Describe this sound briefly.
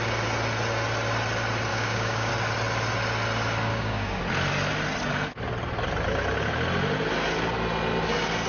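Tractor engine running steadily while driving a power-driven disc plough.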